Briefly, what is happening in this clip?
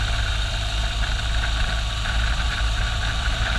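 BMW R1200GS boxer-twin engine running steadily at an even pace while riding a dirt track, with tyre and wind noise under it.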